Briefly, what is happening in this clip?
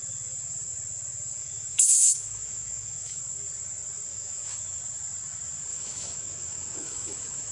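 Steady, high-pitched drone of insects in the forest canopy.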